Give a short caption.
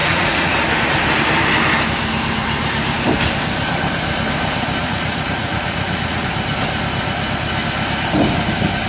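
An engine runs steadily at idle. Sharp knocks of heavy logs against the steel log deck come through it.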